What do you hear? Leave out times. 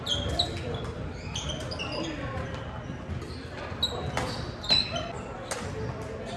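Badminton doubles rally in a large echoing hall.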